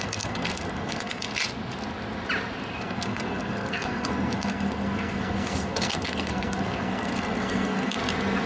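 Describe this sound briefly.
Scattered crinkling crackles and light clicks of crumpled material being pressed by hand into the cracks of a stone wall, over a steady low background noise.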